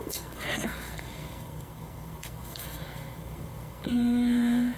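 White-out being applied over a paper planner sticker: light clicks and short scratchy swipes, then a short steady buzzing tone lasting under a second about four seconds in.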